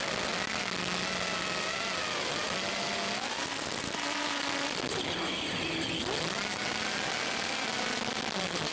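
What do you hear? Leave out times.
Four 2205 2300kv brushless motors and their props on a 5-inch FPV racing quadcopter, whining over a hiss, the pitch rising and falling as the throttle changes in flight.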